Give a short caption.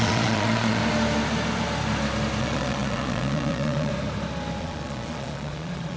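Large John Deere tractor's diesel engine running under load as it pulls a cultivator across stubble.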